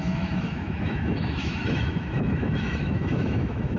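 Freight cars of a slow local freight train, led by a tank car, rolling along the track with a steady low rumble and irregular wheel clunks over the rail joints. A high steady squeal dies out about half a second in.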